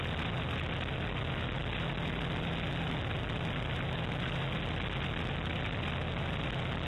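Light single-engine propeller plane in flight, its piston engine and propeller holding a steady drone under a heavy rush of airflow, heard from a camera mounted on the wing.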